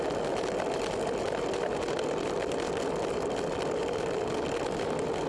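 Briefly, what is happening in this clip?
Steady rush of wind over the microphone of a bike-mounted camera on a fast road-bike descent, loud and unbroken.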